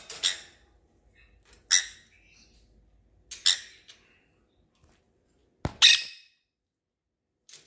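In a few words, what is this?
parrot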